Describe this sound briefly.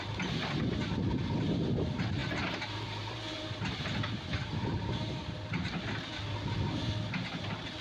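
JCB backhoe loader's diesel engine running steadily under load as its backhoe arm pushes against a palm tree trunk, with scattered sharp knocks and cracks throughout.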